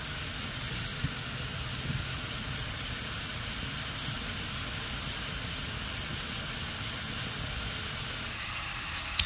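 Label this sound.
background noise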